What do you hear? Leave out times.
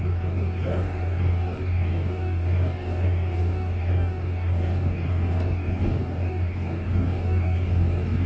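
Farm tractor engine running steadily at a constant speed with a deep, even hum, heard from the driver's seat as the tractor drives across the field.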